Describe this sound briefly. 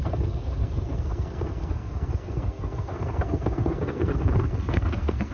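Wind buffeting the microphone of a motorboat running fast, over the steady drone of its twin outboard motors and rushing water.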